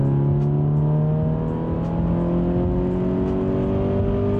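Subaru BRZ's 2.0-litre flat-four boxer engine accelerating hard on an E85 tune, its pitch rising steadily through one gear, heard from inside the cabin.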